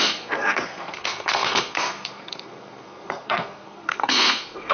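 HPA-converted Amoeba Striker bolt-action airsoft sniper rifle, running a Mancraft SDiK kit, fired twice about four seconds apart: each shot is a sharp pop with a short rush of air. Between the shots there is a run of metallic clicks as the bolt is worked.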